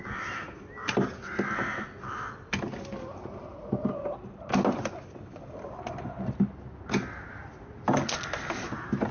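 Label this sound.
handling clatter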